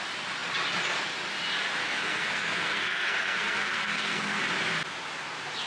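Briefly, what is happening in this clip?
Background ambience of an outdoor eatery.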